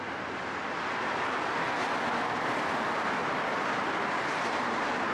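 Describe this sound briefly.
Road traffic going by: the rush of passing cars swells and fades several times.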